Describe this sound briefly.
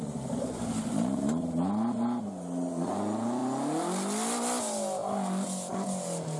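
Engine of a modified off-road 4x4 competition vehicle revving up and down again and again under load as it climbs and crawls over rough dirt, with about six rises and falls in pitch.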